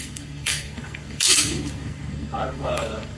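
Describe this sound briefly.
Present being gift-wrapped by hand with paper, scissors and sticky tape: a series of sharp snips and clicks.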